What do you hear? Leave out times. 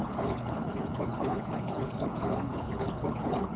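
GE dishwasher running mid-cycle: water splashing steadily inside the tub.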